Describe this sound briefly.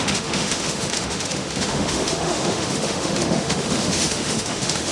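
Wildfire burning through mountain vegetation: dense, steady crackling over a rushing hiss of flames.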